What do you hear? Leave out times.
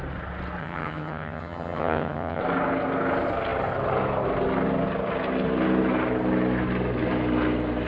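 A twin-engine propeller firefighting plane, laden with scooped water, passes low overhead with its engines straining, a steady loud drone.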